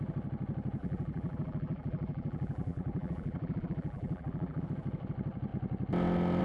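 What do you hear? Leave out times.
Ducati Monster SP's 937 cc Testastretta V-twin heard from the saddle while riding.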